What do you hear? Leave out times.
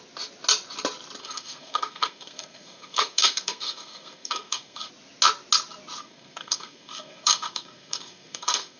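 Small scissors snipping into a thin plastic cup.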